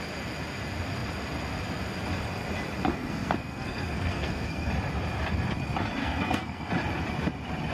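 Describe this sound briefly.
Cable-hauled Great Orme Tramway tramcar running toward the listener on its rails.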